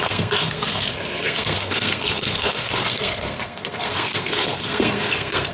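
Wire balloon whisk stirring thick cake batter in a bowl, a quiet, irregular run of soft clicks and scrapes as the wires turn through the batter and knock the bowl's side. The flour is being mixed into the batter.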